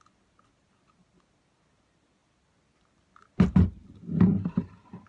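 A plastic spray bottle is set down on a table with two sharp knocks about three and a half seconds in, followed by a short run of softer knocks and handling as it is steadied by its trigger head. Before that, near silence.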